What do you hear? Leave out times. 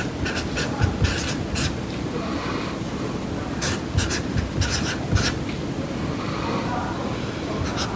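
Felt-tip pen writing on lined notebook paper: faint, scratchy short strokes, coming in small clusters as each number and bracket is drawn.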